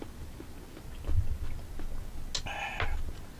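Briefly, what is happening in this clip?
A man chewing a mouthful of jjajang (black-bean-sauce) rice, with a few sharp clicks of a spoon against the plate as he scoops more.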